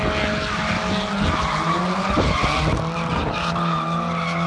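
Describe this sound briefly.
Drift car engine revving hard, its pitch rising and falling as the throttle is worked, over the continuous noise of tyres skidding on asphalt as the car slides.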